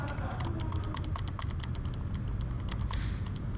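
Computer keyboard and mouse clicking: a run of irregular, quick taps over a low steady hum.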